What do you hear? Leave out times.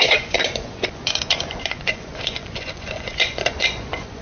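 Small steel bolts clinking and tapping against the metal hub plate of a snowblower friction disc assembly as they are set in and threaded by hand: a few light clusters of clinks.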